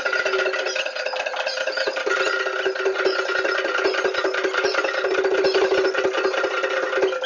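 Traditional Botswana dance troupe performing: dense, rapid rattling and stamping with drums, over steady held tones. It all stops abruptly near the end.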